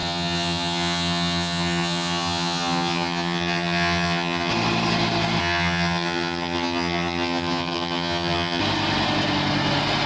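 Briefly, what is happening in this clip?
Small tractor's engine running steadily under load as it drives a Path Breaker S4 four-blade swing-arm orchard mower cutting tall grass.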